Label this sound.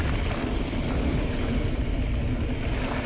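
mountain bike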